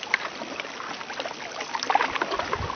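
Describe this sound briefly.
Canoe being paddled across calm water: paddle blades dipping and pulling.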